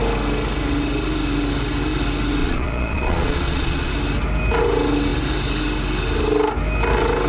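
A turning chisel cuts a spinning hand-poured acrylic resin duck-call blank on a wood lathe, making a steady scraping cut over the lathe motor's hum. The cutting noise breaks off briefly three times.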